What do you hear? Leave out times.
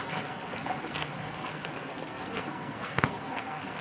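Plastic courier mailer bag rustling and crinkling as hands tear it open.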